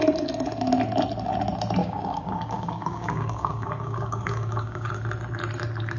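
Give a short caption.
Thick avocado smoothie poured from a steel blender jar into a glass mason-jar mug.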